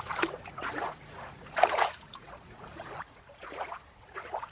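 Shallow water sloshing and splashing in irregular bursts, the loudest about two seconds in.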